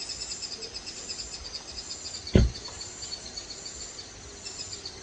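An insect trilling steadily, a rapid high-pitched pulsing, with a single dull thump nearly two and a half seconds in.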